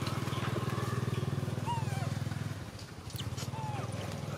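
A small engine running with a steady low throb that drops away briefly about two and a half seconds in. A few short, gliding chirps sound over it.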